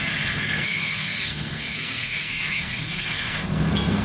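Steady background hiss with a low hum underneath. About three and a half seconds in, the sound changes abruptly: the hiss drops away and a stronger low rumble takes over.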